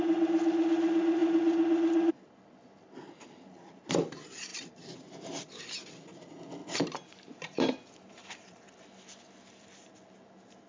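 Elegoo Mercury Plus wash station's motor running with a steady hum that cuts off suddenly about two and a half seconds in. Then a metal scraper scraping and prying a resin 3D-printed stamp off the aluminium build plate, with three sharp scrapes and snaps.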